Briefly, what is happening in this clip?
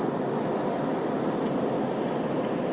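Airbus A320 cabin noise during the climb: the steady roar of the twin turbofan engines and rushing airflow, heard from inside the cabin, with a few faint ticks.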